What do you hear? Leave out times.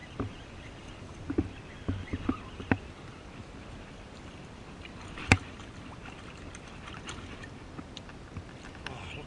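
Shallow river water splashing and sloshing around hands and gear.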